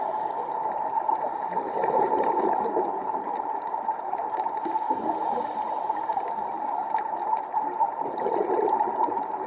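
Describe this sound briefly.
Muffled underwater ambience picked up through a dive camera's housing: a steady hiss and rumble.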